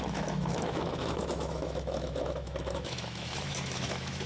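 Mercedes-Benz G-Class twin-turbo V8 running at low, steady revs as the SUV crawls over loose rock, with stones crunching and clicking under the tyres. The engine sound drops a little about three seconds in.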